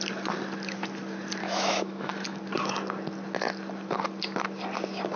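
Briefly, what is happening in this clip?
Close-miked eating of duck curry: chewing and biting, heard as many short wet mouth clicks and smacks, over a steady low hum.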